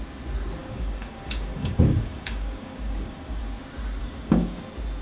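A few sharp clicks and two duller knocks, about a second in and again near the end: hand handling at a Sony PS-X7 turntable, over a low steady hum.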